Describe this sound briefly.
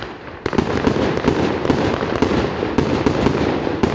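100-shot 30 mm firework cake firing green glitter bouquet and peony shells in quick succession: a dense, continuous run of launch thumps and bursts, broken by a few brief lulls.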